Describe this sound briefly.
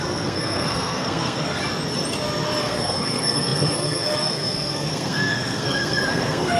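Electric bumper cars running on the ride floor: a steady whine over rolling noise.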